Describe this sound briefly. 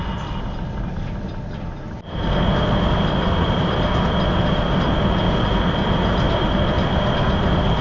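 Belt-driven lathe running steadily while a tool turns the outside of a thin-walled bushing, peeling off curly chips.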